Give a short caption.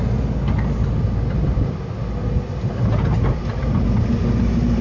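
JCB JS131LC tracked excavator's diesel engine running while the upper body slews round.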